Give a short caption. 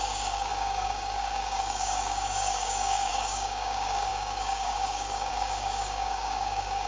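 Bench belt sander running with a steady whine and hum, while a thin wooden lollipop stick is ground against the belt in repeated passes, each giving a rasping hiss that comes and goes.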